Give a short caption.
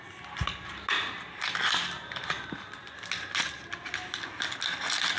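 Odonil air-freshener cardboard carton being handled and opened by hand.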